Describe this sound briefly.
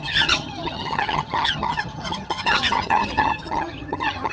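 Bird-netting lure recording of Eurasian coot calls layered with trích ré (rail) calls, many short calls overlapping without a break.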